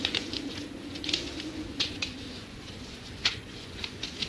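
Scattered light crackles and ticks over a faint low steady drone, with a sharper snap about two seconds in and another about three and a half seconds in.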